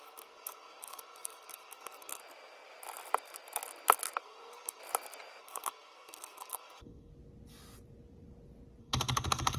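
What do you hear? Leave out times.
Royal Kludge RK61 mechanical keyboard with PBT Cherry-profile keycaps being typed on, in bursts of rapid keystrokes separated by short pauses.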